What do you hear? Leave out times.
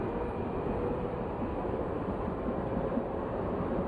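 Mumbai suburban electric local train pulling away from the station and gathering speed.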